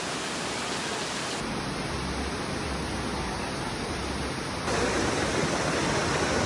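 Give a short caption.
Waterfall and its stream rushing and splashing over boulders.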